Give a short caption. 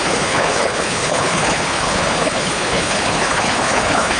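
Hot-spring stream rushing over rocks in shallow rapids right by the microphone: a loud, steady, even rush of water.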